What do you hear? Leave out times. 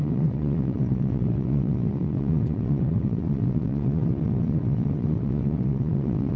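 Steady cabin noise of a Boeing 737-900ER in flight, heard from a window seat over the wing: a low, even rumble of its CFM56-7B turbofan engines and the rush of air past the fuselage.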